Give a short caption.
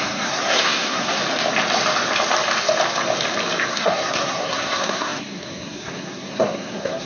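Beaten eggs sizzling as they fry in a hot frying pan, with the spatula scraping and tapping against the pan now and then.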